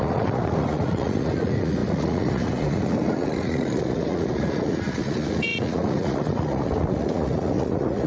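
Wind rushing over the microphone and the running noise of a motorcycle moving through city traffic, with a short horn beep about five and a half seconds in.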